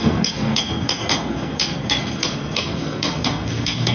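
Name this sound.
hammer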